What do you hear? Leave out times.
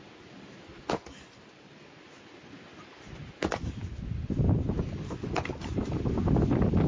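An axe striking firewood rounds.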